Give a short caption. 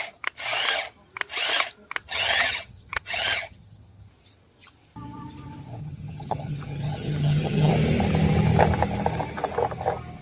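A toy radio-controlled excavator's small electric motors and gearboxes whirring in about a dozen short bursts as it works its tracks and boom.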